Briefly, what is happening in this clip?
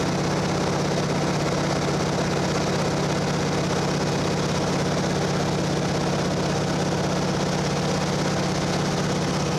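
Noorduyn Norseman's radial engine and propeller droning steadily in cruise flight, mixed with a constant rush of wind.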